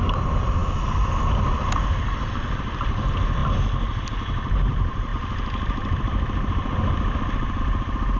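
Motorcycle coasting downhill on a wet road with the clutch held in. The engine idles under heavy wind noise on the microphone and tyre hiss from the wet tarmac, with a few faint ticks.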